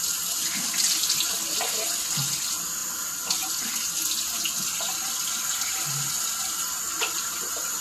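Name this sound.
water tap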